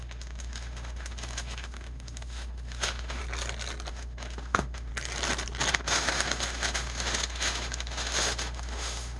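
Crinkling of a thin, translucent paper sleeve handled by hand, louder in the second half as a sticker sheet is drawn out of it, with one sharp tick a little before the middle.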